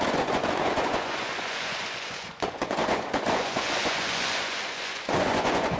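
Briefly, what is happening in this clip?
Aerial fireworks display.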